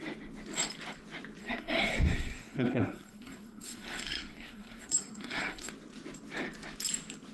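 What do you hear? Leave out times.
Cardigan Welsh Corgi panting while being rubbed, with scattered clicks and a few dull thumps.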